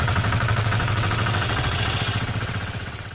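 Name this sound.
bricks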